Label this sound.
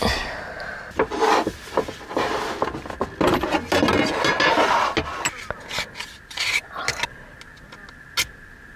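handling noise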